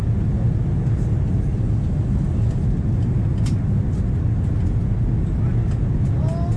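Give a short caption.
Steady low rumble of engine and airflow noise inside an Airbus A330-300's cabin on its descent to land, heard from a window seat over the wing.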